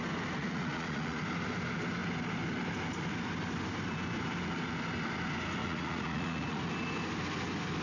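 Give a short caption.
Tracked Yanmar rice combine harvester running steadily under load as it cuts and threshes rice: a continuous diesel engine drone with the clatter of the machinery.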